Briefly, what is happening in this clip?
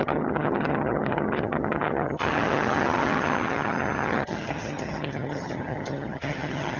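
Outdoor city street noise.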